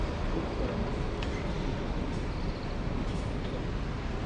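Steady low rumble of vehicle noise, with a faint thin high tone for about half a second near the middle.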